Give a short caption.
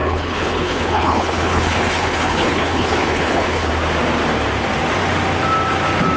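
Double-shaft shredder running, its pair of 30 kW electric motors humming steadily while the cutter shafts grind iron chips into a continuous noisy clatter.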